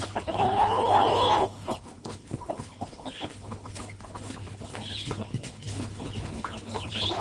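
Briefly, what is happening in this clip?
Chickens clucking.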